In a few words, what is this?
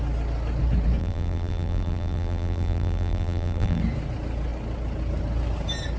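pickup engine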